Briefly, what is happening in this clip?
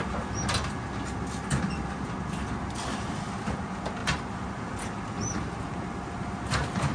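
Crab boat's engine running steadily, with water rushing along the hull. Irregular metallic clanks and rattles of wire crab pots being hauled and handled sound over it.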